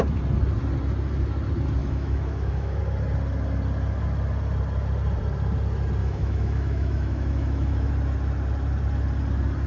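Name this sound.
car engine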